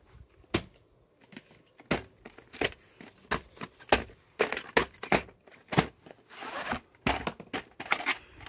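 VHS cassette and its cardboard sleeve being handled: irregular plastic clicks and taps as the tape is slid about and turned over, with a longer scraping rustle about two-thirds of the way through.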